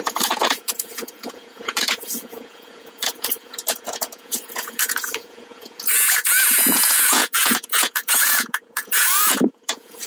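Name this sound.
power screwdriver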